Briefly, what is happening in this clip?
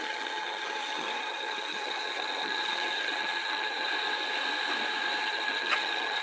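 Homemade barrel concrete mixer running empty: a 1.1 kW electric motor driving the drum through a 1:62 reduction gearbox, a steady whine with mechanical clatter. The clatter is louder and noisier.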